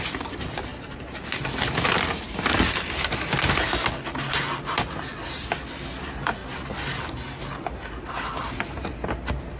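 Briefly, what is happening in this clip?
A cardboard shipping box being opened by hand: irregular crackling, scraping and clicking of cardboard flaps and paper.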